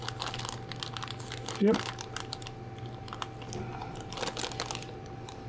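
Small clear plastic parts bag crinkling in the hands as it is turned over, with faint irregular crackles as the model kit tires inside shift.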